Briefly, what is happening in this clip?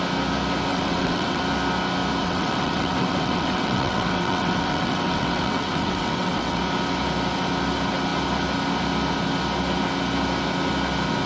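Vertical turning lathe running steadily while its tool cuts a groove in a large metal ring: an even machine hum with several steady tones over a low, regular throb.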